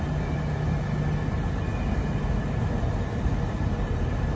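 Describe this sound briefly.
Class 221 Super Voyager diesel-electric train's underfloor Cummins diesel engines idling steadily.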